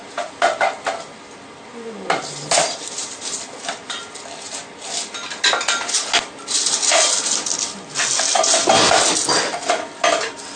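A small bell on a cat's collar jingles in irregular bursts as the cat hops and jerks about, with the busiest, loudest jingling about seven to nine seconds in.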